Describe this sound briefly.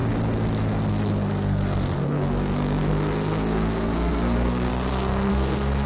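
Joyner 650cc buggy's engine under way on the road, its pitch repeatedly climbing under acceleration and dropping sharply at each gear change, several times. Heavy wind and road noise run under the engine, the open buggy's wind hitting the microphone.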